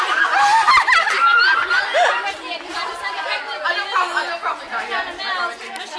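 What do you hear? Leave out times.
Overlapping chatter of several girls' voices.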